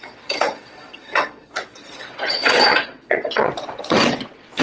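Several short rustles and light wooden clatters from hands working a wooden floor loom and its warp threads, with a longer rustle about two and a half to three seconds in.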